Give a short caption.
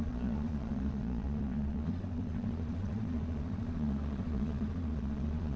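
Honda CB500X parallel-twin motorcycle engine running at low speed while riding, a steady low rumble mixed with wind noise.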